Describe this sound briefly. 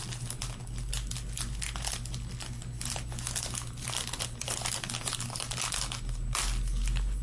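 Plastic snack pouch crinkling and crackling as it is handled and worked open, in irregular bursts.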